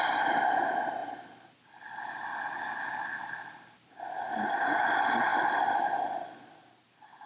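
A woman's deep, audible breathing: slow, hissy inhales and exhales of about two seconds each, the last one fainter, as she breathes steadily through a held standing calf stretch.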